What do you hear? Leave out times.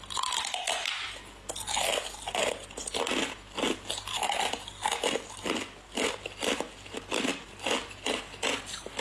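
Hard ice being bitten and chewed.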